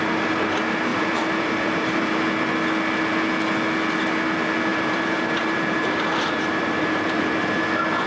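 Caterpillar 330C L excavator's diesel engine running hard with a steady hydraulic whine as its crusher jaws bite into a concrete bridge footing, with a few faint cracks of breaking concrete.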